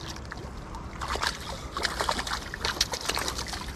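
Steady low rumble of wind and water around a small boat, with irregular light clicks and taps of fishing tackle as a hooked fish is being reeled in.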